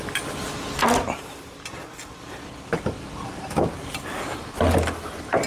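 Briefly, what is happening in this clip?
Homemade steel pallet buster levering the slats off an old wooden pallet.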